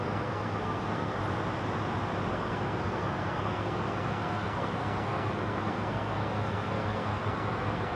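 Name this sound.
traffic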